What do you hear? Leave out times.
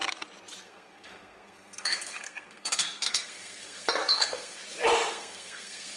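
Kitchenware clattering: a steel saucepan and ceramic crockery knocking and scraping on the gas stove and counter in a string of irregular clinks and clanks.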